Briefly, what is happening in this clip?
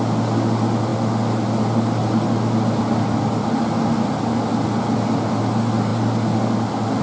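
A steady low mechanical hum with a droning pitch, unchanged throughout.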